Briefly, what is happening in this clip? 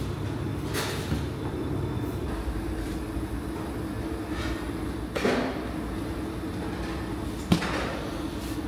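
Wet bread dough being scooped and worked by hand in a stainless-steel tub: a few soft slaps and knocks.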